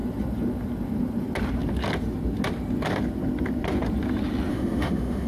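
Plastic engine cover of a VW 2.0 TDI being worked free and pulled off its mounts: a series of sharp plastic clicks and knocks, about six spread over several seconds.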